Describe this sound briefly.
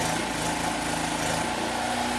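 Small portable generator engine running steadily under the pull of an AC stick welder, its low note shifting as the load changes. Over it.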